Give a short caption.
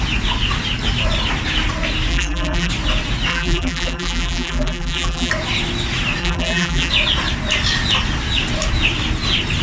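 Birds calling.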